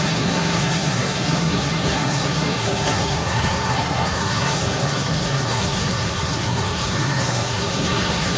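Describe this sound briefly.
Tractor engine running at a steady, constant speed: an even, low drone.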